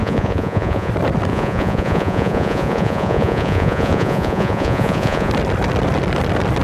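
Wind buffeting the microphone of a camera mounted outside a moving Acura RSX, over the steady drone of its K20A2 four-cylinder through a Comptech exhaust. The wind noise is the loudest part.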